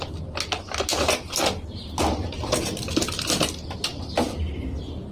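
An action figure's cardboard window box being opened and handled as the figure is pulled out, with irregular clicks and rustles.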